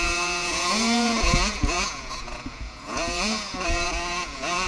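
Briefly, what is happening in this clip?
Dirt bike engine revving up and down repeatedly while riding a motocross track, with scattered low thumps.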